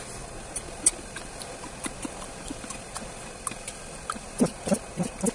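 A metal tablespoon clinks and taps lightly against a glass mug as table vinegar is spooned into it. A sharp click comes right at the start, then scattered small ticks follow.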